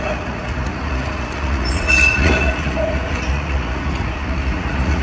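Blackpool double-deck electric tram approaching on its rails, a steady low rumble with a faint hum. A brief high tone sounds about two seconds in.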